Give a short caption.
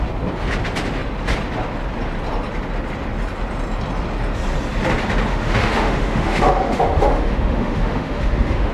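Freight train's empty flat wagons rolling past, wheels clicking and knocking irregularly over the rail joints with clanks from the wagons, over a steady rumble that grows a little louder.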